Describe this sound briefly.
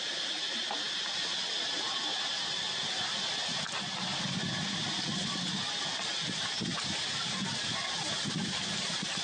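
Outdoor ambience with a steady, high, even buzz.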